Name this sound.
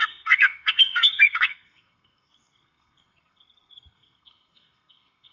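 bulbul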